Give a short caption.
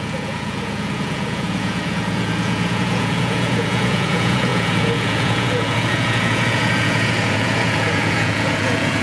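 LiuGong motor grader's diesel engine running steadily as its blade pushes gravel.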